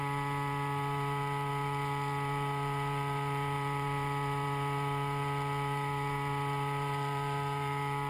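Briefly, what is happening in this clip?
RC model airplane's engine and propeller heard from onboard, running steadily at high throttle.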